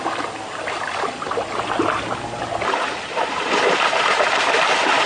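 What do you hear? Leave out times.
Water splashing and churning as people wade and thrash through a shallow stream, over the stream's running water.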